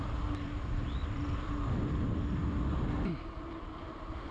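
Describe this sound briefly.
Wind rushing over the microphone of a camera carried on a moving bicycle, a loud low rumble throughout.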